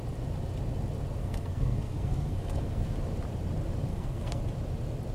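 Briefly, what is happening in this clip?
Pickup truck driving slowly over a snow-covered road, heard from inside the cab: a steady low rumble of engine and tyres, with a few faint clicks.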